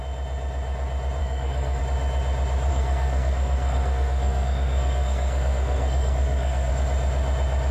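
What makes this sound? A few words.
freight train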